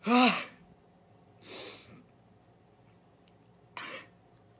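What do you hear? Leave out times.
A man crying: sharp gasping breaths and short voiced sobs.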